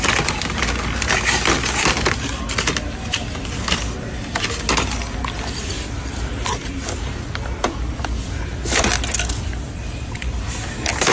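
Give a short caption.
Handling noise: scattered light clicks and taps of hands and a phone among plastic-windowed toy-car packages, over a steady low store hum.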